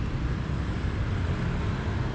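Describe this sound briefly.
Steady city street traffic, with motor vehicles running close by.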